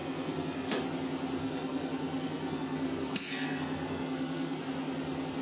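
Steady mechanical hum from a tensile testing machine, with a sharp click, a brief scrape and a double click as a plastic film strip is handled and clamped into its grips.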